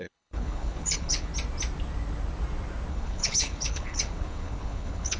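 Squirrel monkey calling: several bursts of quick, very high-pitched squeaky chirps, the first about half a second in and another near the end, over a steady low rumble.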